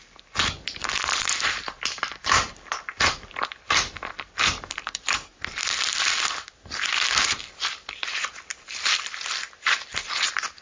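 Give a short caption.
Slime being squished, stretched and folded by hand.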